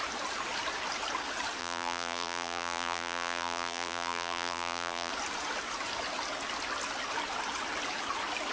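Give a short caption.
Aquarium sponge filters bubbling: air bubbling up through the water with a steady, unbroken watery trickle.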